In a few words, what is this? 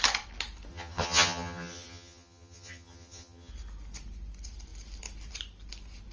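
plastic packaging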